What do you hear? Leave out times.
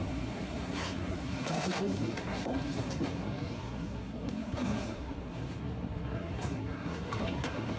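Freight train of CSX tie cars loaded with railroad ties rolling along the track: a steady low rumble of wheels on rail, broken by many clanks and knocks from the cars, with brief wheel squeals.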